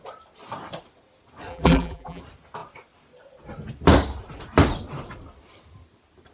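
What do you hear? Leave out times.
Punches and kicks landing on a free-standing punch bag: about seven hard thuds at uneven intervals, with quieter sounds in between.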